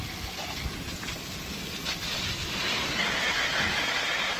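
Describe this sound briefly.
Garden hose spray gun jetting water onto slate patio tiles.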